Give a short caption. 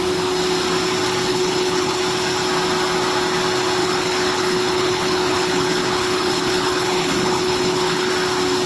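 Bagless canister vacuum cleaner running steadily, its motor holding one constant tone over a wide rush of air noise.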